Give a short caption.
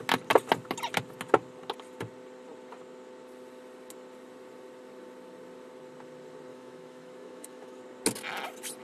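Metal tyre levers clinking and scraping against a motorcycle wheel rim and its rim protectors as a tight tyre bead is prised off.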